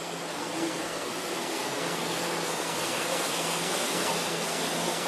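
Keihan 2200 series electric train pulling out of a station, its motors and wheels running in a steady noise that grows gradually louder as it picks up speed.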